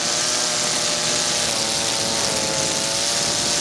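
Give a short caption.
Husqvarna 323R two-stroke brush cutter running steadily at high revs, held below full throttle, while cutting tall, dense dandelions mixed with couch grass.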